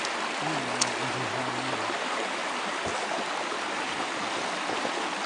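Steady rushing of a nearby stream, with a single sharp click about half a second in.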